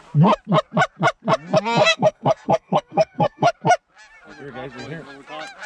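A hunter's goose call blown in a fast, even string of loud clucks, about five a second, stopping abruptly about four seconds in. A flock of Canada geese then honks, fainter, with many voices overlapping.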